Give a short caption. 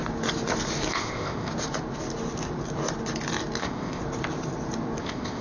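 Paper sticker sheet rustling and crinkling as planner stickers are peeled off and pressed onto the page, with small sharp clicks and snaps.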